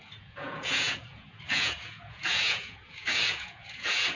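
Aerosol spray-paint can hissing in five short bursts, a little under a second apart, as the fender is sprayed in quick passes.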